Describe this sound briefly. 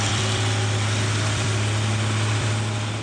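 Diesel engine of a loaded Mitsubishi Fuso 220PS truck running under load as it crawls uphill, a steady deep hum that grows louder as the truck comes close and passes.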